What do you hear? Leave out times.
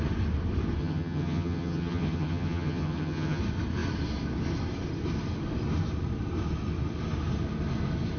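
Cars of a manifest freight train rolling through a grade crossing at speed.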